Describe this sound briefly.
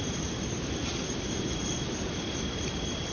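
Night insect chorus of crickets and other insects.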